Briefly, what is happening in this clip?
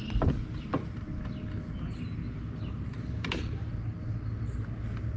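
Casting and reeling with a baitcasting fishing reel.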